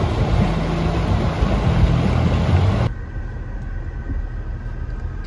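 Water of a rocky mountain stream rushing steadily. About two and a half seconds in it cuts off suddenly to the quieter low rumble of a car heard from inside the cabin.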